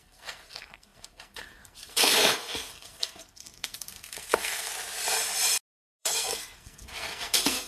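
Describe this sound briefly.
Loose pumice potting media scooped and poured with a metal scoop, the grains rattling and clinking against the scoop and into the pot.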